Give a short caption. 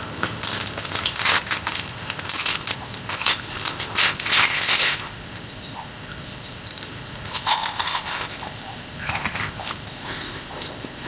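Close-up crinkling of Ferrero Rocher gold foil wrappers and crunching of the wafer-and-hazelnut chocolates, in short irregular bursts.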